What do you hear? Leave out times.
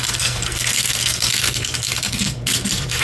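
Clear plastic cover film on a diamond painting canvas crinkling irregularly as hands smooth it back down over the glued surface.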